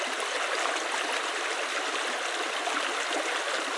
Champsecret, France - Chemin vers la rivière
We were two on this take, We wanted to make one take from the road through the forest path to get to the river.